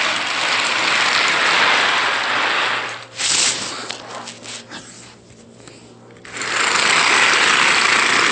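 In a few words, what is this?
toy train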